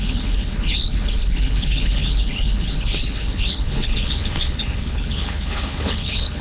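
Crickets trilling in a steady, high, unbroken drone, with short falling chirps repeating irregularly underneath. A couple of faint clicks come near the end.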